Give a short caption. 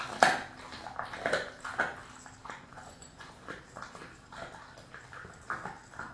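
A Kelpie-mix dog chewing raw beef tail bone: irregular wet clicks and crunches, with several loud cracks spread through.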